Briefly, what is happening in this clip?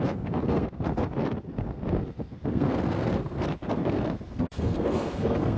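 Strong, gusting wind buffeting the microphone in uneven blasts with brief lulls, over rough storm sea surging against a rocky shore.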